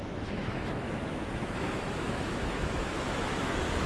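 Ocean surf breaking, a steady rush of waves mixed with wind buffeting the microphone.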